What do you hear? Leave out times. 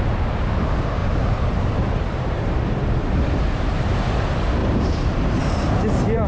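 Steady wind buffeting the microphone over waves breaking and washing up the beach.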